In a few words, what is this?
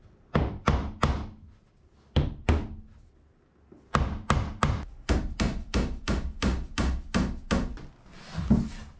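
wood knocking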